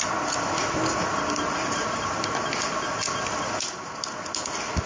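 Plastic LEGO pieces clicking and tapping as they are handled and pressed onto a small brick-built model: a handful of separate sharp clicks, most of them in the second half.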